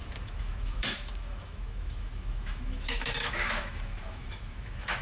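Small metal repair parts and tools clinking as they are handled and set down on a silicone repair mat: a few separate sharp clinks over a steady low hum.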